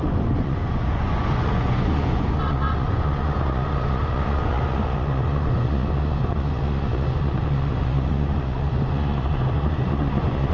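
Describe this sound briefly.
Motorcycle engine running steadily while riding, with wind and road noise and the sound of surrounding city traffic.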